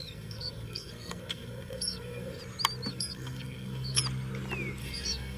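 Small bird chirping: short, high-pitched chirps repeated irregularly about once a second, over a low steady hum.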